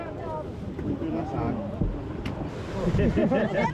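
Several people talking over one another, with wind buffeting the microphone and waves washing in behind; a sharp click about two seconds in.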